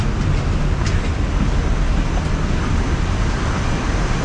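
Steady low rumble of an Airbus A350 cabin parked after the flight, with two faint clicks, one near the start and one about a second in.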